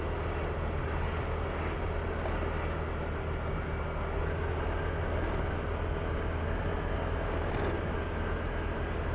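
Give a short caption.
Motor scooter being ridden along a road: a steady low engine drone under road and wind noise, with other traffic around.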